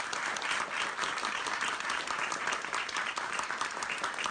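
Audience applauding at the end of a performance: many hands clapping steadily.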